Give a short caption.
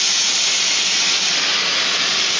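Steam locomotive standing at the platform, with a steady rushing noise from the engine.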